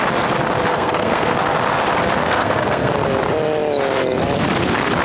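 Motorcycle riding, heard from a helmet-mounted camera in sped-up footage: heavy wind noise on the microphone over a raised-pitch engine note. About three and a half seconds in, the engine note drops and then climbs again.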